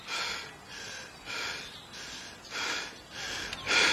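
A person breathing hard and fast, out of breath, with a loud breath roughly every second and the loudest near the end.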